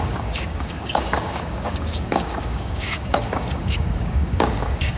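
Tennis balls struck by racquets in a baseline rally: sharp pops about once a second, the strokes of the nearer player clearly louder than the far player's. A steady low rumble runs underneath.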